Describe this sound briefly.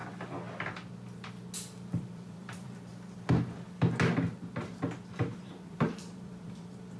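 Scattered clicks, knocks and rattles of a plastic laptop-style power brick and its cables being handled, plugged and set down on a wooden desk.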